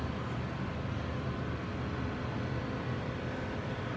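Steady low hum and hiss of supermarket background noise beside refrigerated meat display cases, with no distinct events.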